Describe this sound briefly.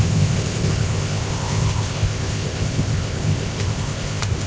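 Steady low rumble and hiss of outdoor background noise.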